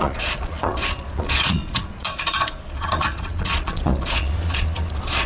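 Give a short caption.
Ratchet wrench clicking in quick, uneven strokes, with metal scraping, as a rear brake caliper bracket bolt is worked loose.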